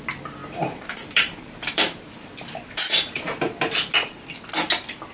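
Wet eating sounds from hands and mouths eating slimy ogbono soup with pounded yam: short scattered smacks, squelches and finger-sucking, with a louder, longer one about two and a half seconds in.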